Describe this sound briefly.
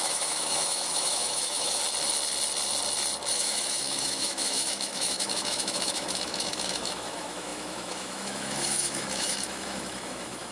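Small motor scooter engine running under way, its pitch rising and falling several times with the throttle.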